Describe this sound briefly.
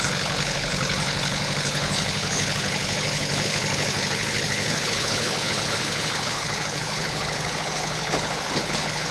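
Diesel engine of heavy earthmoving equipment running steadily.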